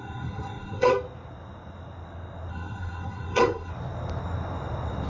Sound effects > Vehicles
Jeep Wrangler Key Fob Door Lock Horn
The automatic lock horn sound when a key fob is pressed, for a Jeep Wrangler Sahara.